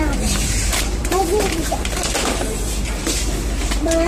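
A young child's brief wordless vocal sound about one and a half seconds in, with a few light clicks, the sharpest a little past the middle, over a steady low background hum.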